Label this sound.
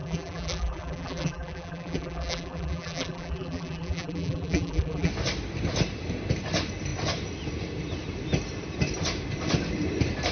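passenger train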